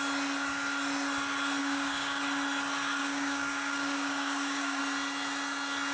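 Electric heat gun running steadily, a motor hum over a rush of blown air. It is blowing hot air across a freshly poured resin coat to draw out trapped air bubbles.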